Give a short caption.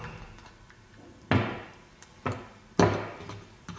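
Parts of a manual salt and pepper grinder are handled and set down on a wooden table: metal-and-plastic grinder heads and caps knocking and clacking, with short rattles and scrapes. There are a dozen or so irregular knocks.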